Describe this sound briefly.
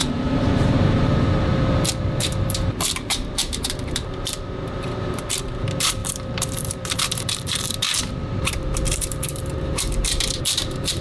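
A resin wash machine runs with a steady hum.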